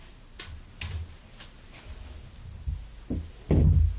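A pair of dice thrown down a felt craps table: a few light clicks early, then a couple of soft thuds as they land, and one loud knock near the end as they hit the table and bounce to a stop.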